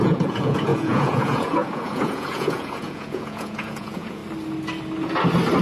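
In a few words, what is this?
excavator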